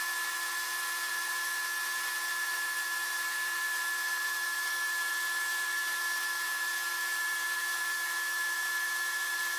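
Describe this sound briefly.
Sandblasting cabinet's blast gun running: a steady hiss of compressed air and abrasive with a high, steady whine, stripping rust from an old hewing axe head.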